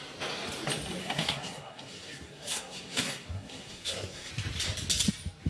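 Voices of several people talking at once, untranscribed chatter, with a few short knocks and clicks in the second half.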